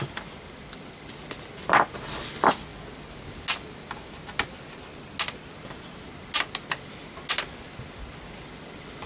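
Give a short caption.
Sharp plastic clicks and taps from handling multimeter test-lead probes, pulling off their small protective tip caps and setting them down. About eight separate clicks come at irregular intervals.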